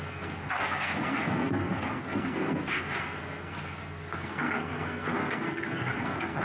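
Rock being dumped from an excavator bucket into a steel dump-truck body: a run of heavy crashes and clatters of stone on steel, beginning about half a second in and coming again several times. Under it the excavator's diesel engine runs steadily.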